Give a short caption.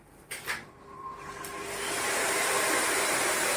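AGARO Icon 1600-watt bagless cyclonic vacuum cleaner starting up.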